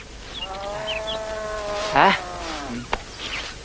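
A flying insect buzzing steadily for about a second and a half, dropping slightly in pitch as it fades. A man's short "He?" follows, then a single click.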